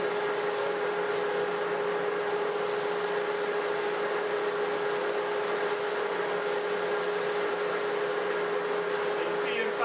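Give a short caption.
1.5 HP Penn State Industries two-stage dust collector running with a steady whine and a rush of air through the hose.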